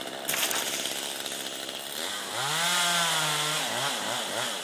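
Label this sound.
chainsaw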